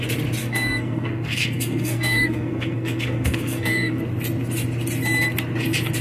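A deck of tarot cards being shuffled and handled by hand, in quick irregular papery strokes. A short high tone recurs about every second and a half, over a steady low hum.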